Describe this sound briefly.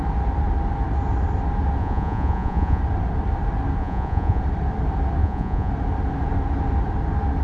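X40 electric multiple unit running along the line, heard from the driver's cab.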